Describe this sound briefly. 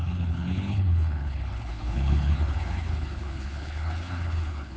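Mahindra CJ3B jeep's engine revving up and down over and over.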